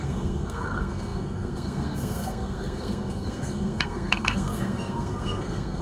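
Outdoor ambience with birds calling faintly. Three sharp clicks come about three and a half seconds in and another near the end, from small utensils being handled or the twig fire crackling.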